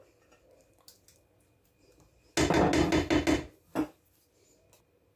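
A quick clatter of about six knocks, kitchenware against kitchenware, as the last of the marinade is knocked out of a glass baking dish into a steel pressure cooker. One more knock follows a moment later.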